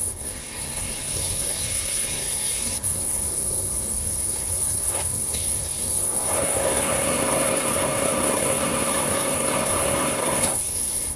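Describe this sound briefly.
Polishing machine with a cloth buffing wheel running against the bottom of a metal pressure cooker turning on a spindle: a steady machine whine.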